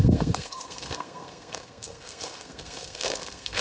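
Footsteps walking over orchard grass and ground litter, a few soft steps and rustles, heaviest in the first half-second. A faint, repeated high pipping note stops after about a second and a half.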